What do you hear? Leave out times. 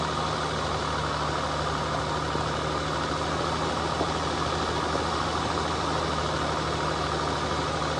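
Off-road vehicle's engine running at low, steady revs while it crawls a rough trail.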